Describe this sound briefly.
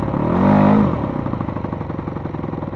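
Model aircraft's internal-combustion engine running on the ground and driving its propeller.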